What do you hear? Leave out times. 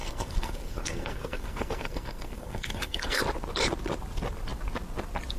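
Close-miked eating: a person biting and chewing food, with many irregular sharp crunches and clicks.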